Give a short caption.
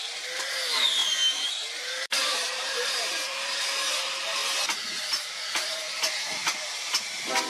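A power grinder working over the quenched leaf-spring steel machete blade. Its whine dips in pitch each time it bears on the steel and rises again, over a steady grinding hiss.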